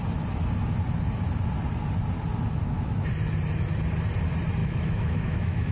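Steady road and engine noise inside a moving car at highway speed, mostly a low rumble. The higher hiss drops away about a third of half a second in and comes back abruptly about three seconds in.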